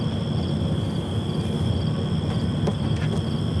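Night insects chirping: a steady high trill with short pulsed chirps repeating about twice a second, over a low steady rumble, with a couple of faint clicks near the end.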